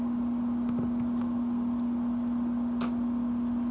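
A steady low hum at one unchanging pitch, with a faint click about three seconds in.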